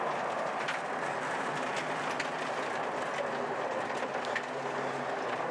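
Audi 80 quattro rally car at speed on gravel, heard from inside the cabin: the engine runs steadily under a constant noise of tyres on loose gravel. Stones tick against the underbody now and then.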